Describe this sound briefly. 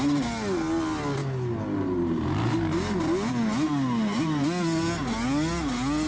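Sport quad ATV engine heard from on board, revving up and down as it is ridden over sand dunes.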